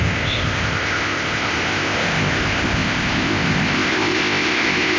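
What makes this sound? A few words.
background rumble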